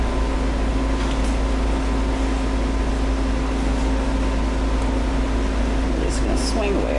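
A steady mechanical hum with a constant droning tone and a deep rumble underneath, like a fan or air-conditioning unit running.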